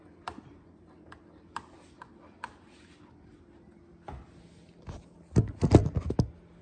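Wooden spoon stirring thick pudding in a small metal saucepan, with scattered light clicks of the spoon against the pan, over a faint steady hum. Near the end, a burst of loud thumps and rubbing as the camera is picked up and handled.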